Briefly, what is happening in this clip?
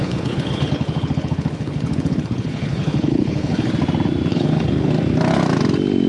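Royal Enfield Bullet 350's single-cylinder engine running under way, heard from the rider's seat.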